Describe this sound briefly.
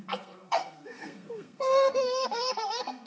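Young baby laughing.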